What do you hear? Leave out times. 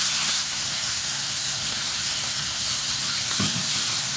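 Small prawns frying in hot oil in a metal karai: a sizzle that starts suddenly as they go into the oil and keeps up steadily, with small crackles and the scrape of a spatula stirring them.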